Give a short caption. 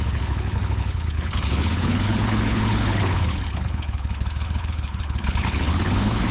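Surface-drive mud motor's air-cooled engine running hard, revving up and easing off several times under load as the boat is pushed through thick marsh grass and reeds.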